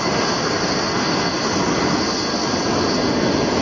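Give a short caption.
Steady noise of a jet airliner running on the airport apron.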